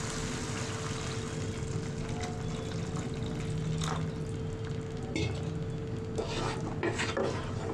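Water poured in a steady stream into a pan of hot tomato masala, a continuous sizzling pour for the first four seconds or so. Then a wooden spatula stirs the thinned gravy, with scattered scrapes and knocks against the nonstick pan.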